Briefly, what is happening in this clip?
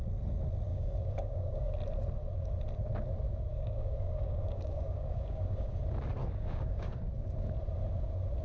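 Wind buffeting the microphone of a camera on a moving bike, a loud steady rumble with a band of road hum from the tyres on tarmac and a few brief clicks.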